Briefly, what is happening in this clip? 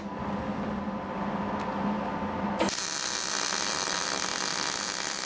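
MIG welding arc sizzling as a steel header flange is welded onto a cast iron exhaust manifold.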